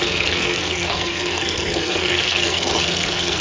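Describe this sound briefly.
Running water splashing into a small metal charcoal grill as it is rinsed out, hissing where it hits the still-hot metal and ash.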